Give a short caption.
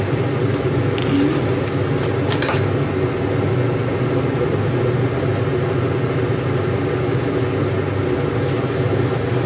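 A steady electric fan or motor hum runs throughout.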